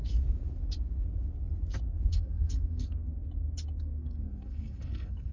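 Steady low rumble of a moving car heard from inside the cabin, with a handful of sharp clicks between about one and four seconds in.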